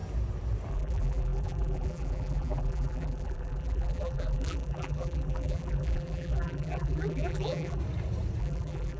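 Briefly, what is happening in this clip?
Outdoor ambience of people talking in the background over a steady low rumble.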